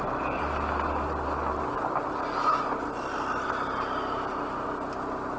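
Car running, heard from inside the cabin through a dashcam: steady engine and road noise as it slows onto a gravel lay-by, with a low drone that drops away about one and a half seconds in and a few light clicks.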